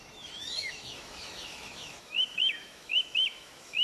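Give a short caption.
Several wild birds singing and calling, with quick sweeping whistled notes.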